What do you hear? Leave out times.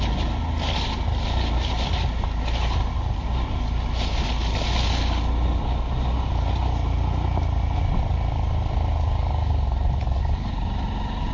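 Honda Monkey 125's single-cylinder four-stroke engine running steadily under way on a rough dirt track, mixed with tyre and wind noise.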